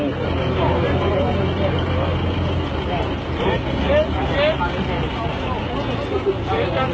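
A forklift's engine running steadily under several men's voices.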